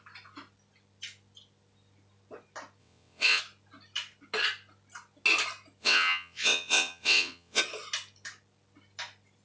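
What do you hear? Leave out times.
Spoon and fork clinking and scraping against a bowl as a noodle salad is tossed: scattered clicks.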